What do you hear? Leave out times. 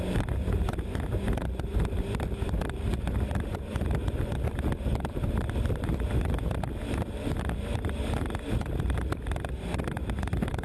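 Vintage three-point racing hydroplane under way at racing speed: its Alfa Romeo Autodelta 2.5 V6 engine runs hard under heavy wind rush and hull-on-water noise.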